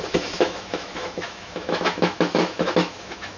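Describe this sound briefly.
Fingers pressing and patting a ball of risen yeast dough out flat on a wooden tabletop.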